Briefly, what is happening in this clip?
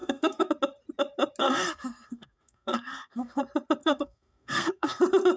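A person laughing hard in several long bouts of rapid, high-pitched 'ha-ha-ha' pulses.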